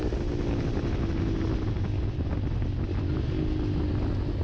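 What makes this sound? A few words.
motorcycle engine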